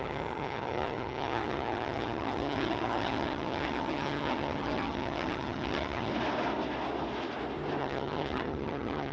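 Engines of a formation flyby of two EA-18G Growler jets and an F4U Corsair: a loud, steady rush of engine noise with crackle through the middle.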